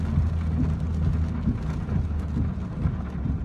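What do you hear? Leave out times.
Heavy rain pattering on a moving vehicle's roof and windows, heard from inside the cab, over the steady low drone of the vehicle driving on a wet road.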